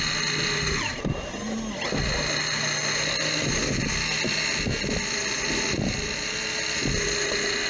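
CAT 235 excavator working in sand: a steady running drone, with the load changing briefly about half a second in, and a string of short knocks and scrapes from the bucket and machine.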